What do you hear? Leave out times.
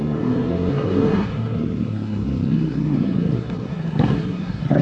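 Suzuki GSX-8S's 776 cc parallel-twin engine through a full M4 exhaust.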